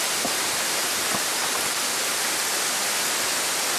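Steady, even hiss of outdoor night background noise, with two faint ticks about half a second and one and a half seconds in.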